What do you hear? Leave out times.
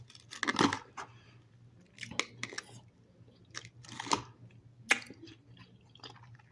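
Crunching and chewing on frozen jello-coated grapes: irregular crunches.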